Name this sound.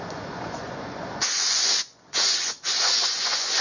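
spray foam can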